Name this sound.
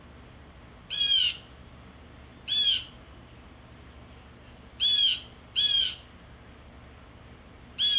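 blue jay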